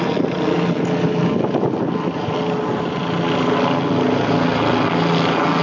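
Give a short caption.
A steady engine drone.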